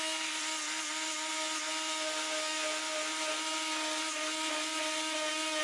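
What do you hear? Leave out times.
Makita cordless die grinder spinning a Kutzall ball nose rasp at steady speed, a high whine over the rasping of the bit cutting into wood as it follows a marked curve.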